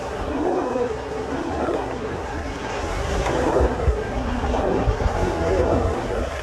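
Wind buffeting the microphone in uneven gusts, over small waves washing onto a sandy shore.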